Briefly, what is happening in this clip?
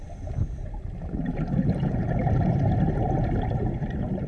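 Water noise picked up by an underwater camera, a gurgling wash heaviest in the low end.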